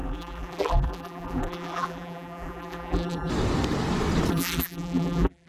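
Car tyre rolling slowly over asphalt onto small plastic squeeze bottles of liquid drink mix, with knocks and a sharp crack near the middle as they are run over. The sound drops off abruptly about five seconds in.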